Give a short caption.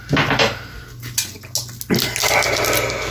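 Clicks, knocks and rustling from a drink bottle and a round lidded container being handled.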